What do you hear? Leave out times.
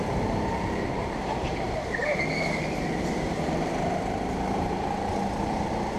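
Sodi rental go-kart's motor running at racing speed, heard from the driver's seat.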